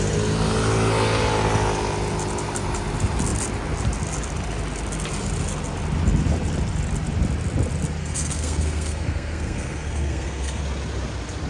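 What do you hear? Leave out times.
City street traffic at a junction.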